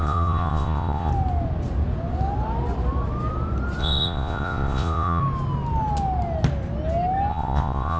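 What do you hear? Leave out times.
A siren wailing.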